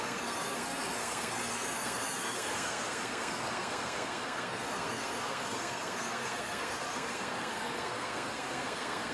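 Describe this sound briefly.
N700 series Shinkansen train rolling slowly along a station platform as it pulls in to stop: a steady rush of running and wheel noise.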